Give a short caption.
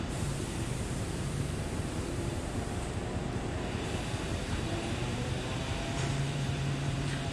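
Milking parlor equipment running: a loud, steady machine noise from the milking system's vacuum pump and milker units.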